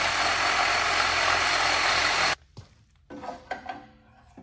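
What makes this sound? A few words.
reciprocating saw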